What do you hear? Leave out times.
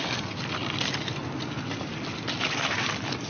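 Dry leaves crunching and rustling underfoot in several short bursts, over a steady low rumble.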